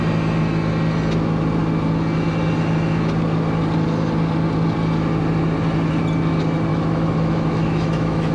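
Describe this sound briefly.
Sawmill's engine and hydraulics running at a steady drone with a low hum, with a few light knocks as the log is turned on the carriage.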